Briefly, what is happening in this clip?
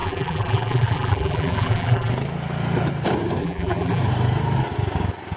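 Small gasoline engine of a go-kart-built mini pickup truck running as it is driven.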